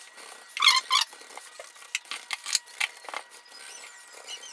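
A small knife blade scraping the inside of a cut plastic lid ring in a series of short, high-pitched scratching strokes. The loudest cluster comes about a second in.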